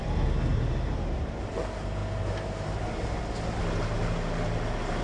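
Catamaran's starboard marine diesel engine revving up as the drive is thrown from reverse straight into forward, to try to set the Gori folding propeller into its overdrive pitch. The engine note rises at once and holds steady, and a thin whine joins it about one and a half seconds in, with water noise around the hull.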